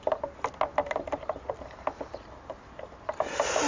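A wooden spoon stirring sugar into horchata in a tall clear jug, knocking and scraping against the sides in quick, irregular clicks. A brief hiss near the end.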